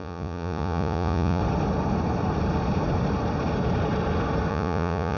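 Steady engine and road noise heard from inside a car's cabin while driving, growing slightly louder about half a second in.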